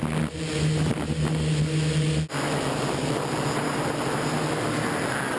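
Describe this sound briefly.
Electric motors and propellers of a DJI F550 hexacopter running in flight, heard from the camera mounted on the drone: a loud, steady hum over rushing noise.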